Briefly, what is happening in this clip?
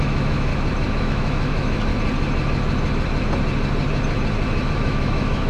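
Caterpillar D11 bulldozer's diesel engine running steadily, with a deep, even beat.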